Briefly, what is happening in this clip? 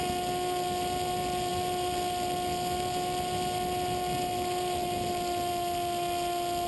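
The electric motor and propeller of a depron flying wing, heard from the onboard camera, running with a steady whine over a rush of wind.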